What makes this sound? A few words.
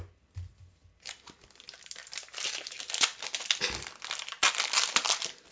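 booster pack wrapper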